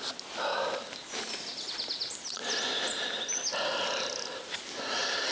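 A man's breathing picked up close by a clip-on microphone while he walks: a sniff or breath about every second and a half, the loudest about four seconds in.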